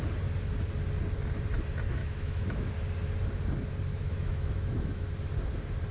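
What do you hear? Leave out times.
Towing motorboat's engine running steadily at speed, with water rushing in the wake and wind on the microphone.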